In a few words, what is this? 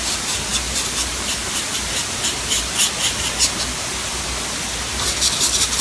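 paintbrush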